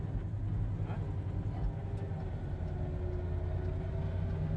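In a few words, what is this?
truck engine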